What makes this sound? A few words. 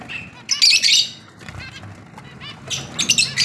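finch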